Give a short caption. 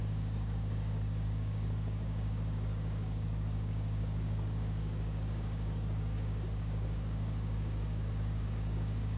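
Narrowboat's inboard diesel engine running steadily while the boat cruises at a slow walking pace: a constant low hum that does not change in pitch or level.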